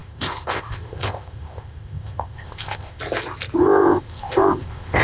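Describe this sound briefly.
Cats at play.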